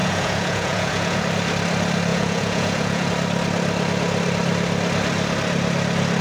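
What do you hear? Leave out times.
Tractor-mounted chaff cutter running steadily off the tractor's engine, with an even low pulse, chopping dry stalks fed into it by hand.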